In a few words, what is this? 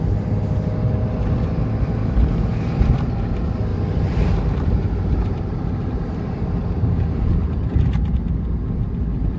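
car interior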